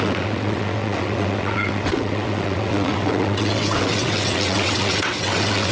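Wire whisk stirring a liquid pink praline cream mixture in a stainless steel bowl as liquid cream is poured in, with a couple of sharp clinks of the whisk against the bowl. A steady low hum runs underneath.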